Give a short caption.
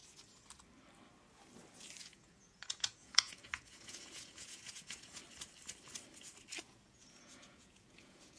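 Small screwdriver undoing the diaphragm-cover screws of a chainsaw carburettor: two spells of scratchy metal-on-metal turning, broken by sharp clicks and taps as the screws come loose and are handled, with light rustling of the paper towel beneath.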